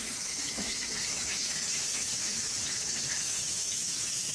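Dry-aged pork tenderloin searing in oil in a cast-iron skillet: a steady, bright sizzle.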